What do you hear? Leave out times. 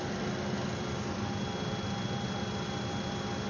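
Steady hum and whine of a Bombardier Challenger business jet's engines, heard inside the cockpit while the jet taxis.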